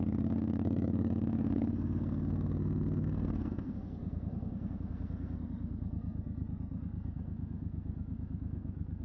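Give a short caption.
Triumph Scrambler 1200 XC's 1200 cc parallel-twin engine running under the rider in city traffic. Its pitch climbs and drops several times as it accelerates, changes gear and slows.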